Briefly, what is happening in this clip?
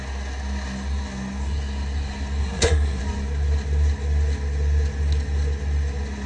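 Bobcat 763 skid-steer loader's diesel engine running as it raises and tips its bucket.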